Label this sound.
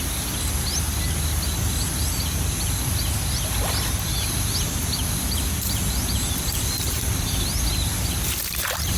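outdoor ambience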